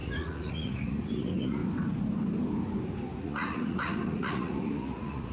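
Common raven croaking three times in quick succession, about half a second apart, with faint small-bird chirps before them.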